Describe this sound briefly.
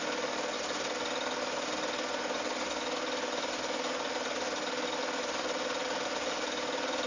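Janome New Home 552 electric sewing machine running steadily while sewing decorative stitches through fabric.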